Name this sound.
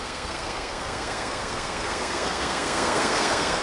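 ocean waves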